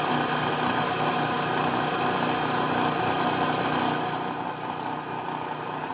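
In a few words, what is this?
milling machine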